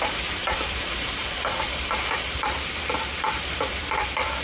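Chopped tomato and shallot scraped off a cutting board into a pot of hot coconut oil. It makes a dozen or so irregular clicks and taps over a faint steady sizzle.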